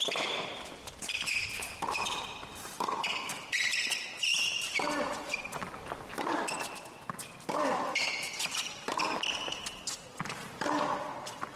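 Tennis rally on an indoor hard court: sharp racquet strikes and ball bounces about every second or so, with short high squeaks of players' shoes between them.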